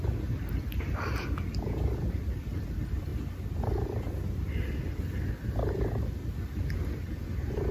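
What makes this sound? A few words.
cat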